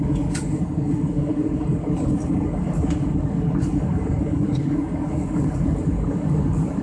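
Steady drone of an airliner cabin in flight: jet engine noise and airflow heard from a window seat, with a few faint light ticks.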